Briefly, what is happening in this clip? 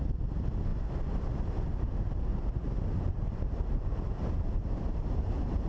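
Steady rush of wind on the microphone at downhill longboarding speed, mixed with longboard wheels rolling over asphalt.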